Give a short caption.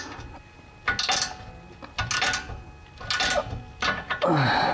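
Socket wrench with a 16 mm socket worked in short strokes on a stiff rear shock absorber bolt of a 1999 VW Passat.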